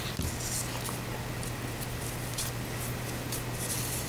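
Hands handling and twisting a length of fabric ric rac ribbon at a craft table, with faint scattered rustles and small clicks and one soft knock about half a second in. A faint steady low hum runs underneath.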